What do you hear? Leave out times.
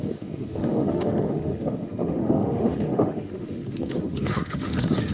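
Water splashing and dripping as a gill net and its float line are hauled up out of the water, in uneven surges.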